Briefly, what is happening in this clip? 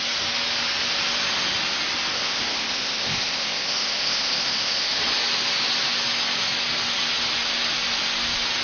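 Pressure washer spraying, a steady hiss of the water jet over the pump's motor hum.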